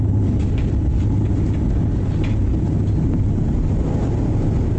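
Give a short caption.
Cabin noise of a Dash 8 turboprop airliner landing and rolling out on a wet runway: the engines and propellers make a loud, steady drone.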